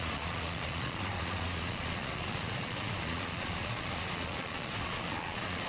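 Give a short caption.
Steady, unbroken rushing of water pouring through the dam.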